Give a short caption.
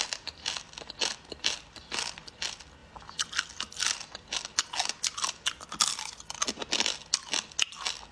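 Mouth sounds of eating raw marinated shrimp: wet sucking and chewing with rapid, irregular crunchy clicks, going on without a break.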